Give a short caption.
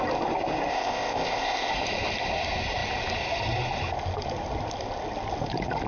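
Scuba diver's breathing through a regulator underwater: three loud bursts of exhaled bubbles gurgling past the camera, with quieter regulator hiss between them.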